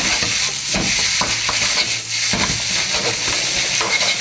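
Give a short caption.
Egg fried rice sizzling in a hot oiled nonstick pan while a wooden spatula stirs and tosses it, with frequent short scrapes and knocks of the spatula against the pan over a steady sizzle.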